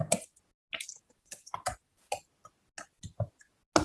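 Computer keyboard being typed on: about a dozen faint, uneven key clicks.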